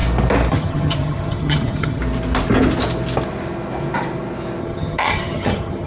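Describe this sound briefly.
Kitchen clatter: dishes and utensils clinking and knocking.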